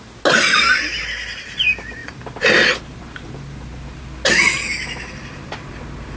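A woman coughing twice, about four seconds apart, with a shorter breathy burst in between.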